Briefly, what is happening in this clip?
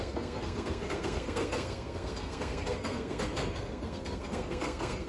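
R46 subway train running into an elevated station, its wheels clacking over rail joints with a steady rumble.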